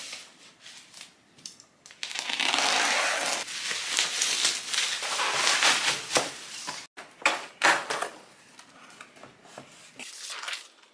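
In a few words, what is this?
plastic packaging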